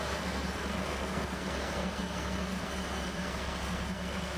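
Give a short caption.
Stage 3-tuned Audi S4 B8 supercharged 3.0 TFSI V6 at full throttle on a chassis dynamometer.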